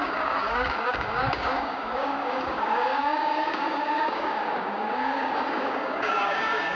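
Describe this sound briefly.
Audi Sport Quattro rally car's turbocharged five-cylinder engine driven hard, its revs climbing and dropping again and again through gear changes as it passes.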